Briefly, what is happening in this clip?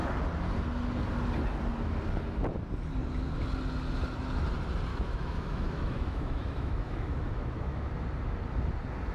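Highway traffic going by: cars and pickups passing with engine and tyre noise.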